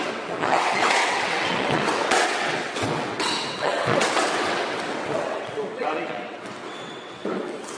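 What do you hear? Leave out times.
Squash rally: repeated sharp smacks of the ball off rackets and the walls, echoing in the enclosed court, with short high squeaks from shoes on the wooden floor.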